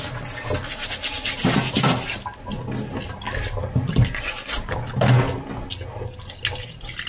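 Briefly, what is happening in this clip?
Tap water running and splashing into a stainless steel sink while a whole sea bass is rubbed and rinsed by hand. Scattered knocks against the sink.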